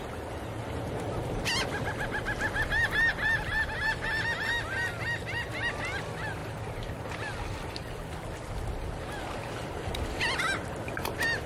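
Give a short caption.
Birds calling.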